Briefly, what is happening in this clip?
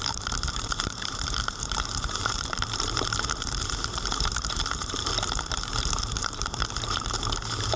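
Heavy rain hitting the camera, a steady dense patter of drops over the low rumble of a car driving on wet streets.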